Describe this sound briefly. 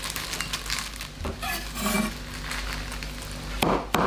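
Lettuce leaves torn and crumpled by hand.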